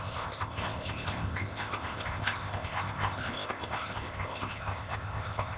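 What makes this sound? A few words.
diesel engine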